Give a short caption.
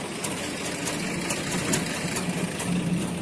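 An engine running steadily, a continuous drone with a low hum, with scattered short clicks over it.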